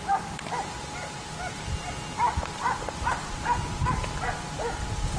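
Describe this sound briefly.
Hounds baying in the distance in many short, quick calls, typical of a pack giving tongue while running a hare's trail.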